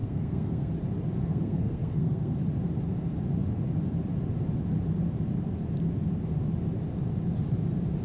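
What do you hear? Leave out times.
Boeing 787-8 cabin noise: a steady low rumble of engine and airflow noise heard from a passenger seat.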